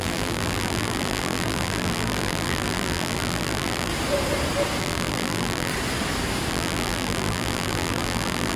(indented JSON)
{
  "title": "TaoMi River, 埔里鎮桃米里 - Standing stream side",
  "date": "2015-08-11 18:02:00",
  "description": "Birds singing, Dogs barking, Brook, A small village in the evening\nZoom H2n MS+XY",
  "latitude": "23.94",
  "longitude": "120.93",
  "altitude": "473",
  "timezone": "Asia/Taipei"
}